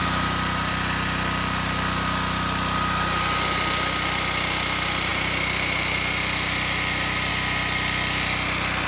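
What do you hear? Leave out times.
Generac XP8000E portable generator's 407 cc single-cylinder OHV engine running at a steady speed on a test run after fresh oil, air filter and spark plug, with a thin steady whine over the engine note.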